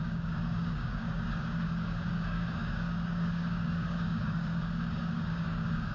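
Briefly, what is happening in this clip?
A car driving steadily along a road: an even mix of engine and road noise with a constant low hum, holding the same speed throughout.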